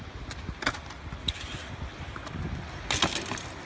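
BMX bike riding on a concrete skate park surface over a low, steady rumble of tyres and wind on the microphone, with small rattles. A sharp clatter a little after three seconds in is the bike hitting the concrete on a near-miss tailwhip attempt.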